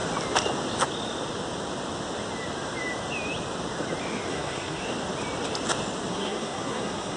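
A few footsteps on dry leaf litter, two in the first second and one near the end, over a steady outdoor hiss. A few faint, short bird chirps in the middle.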